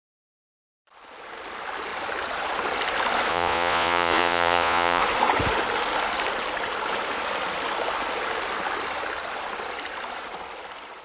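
Steady running, splashing water of a small bubbling rock fountain. It fades in about half a second in, is loudest around the middle, and fades out near the end.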